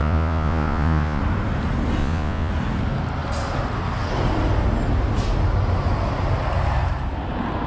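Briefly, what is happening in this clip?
Road traffic on a city street: a steady low rumble of passing vehicles.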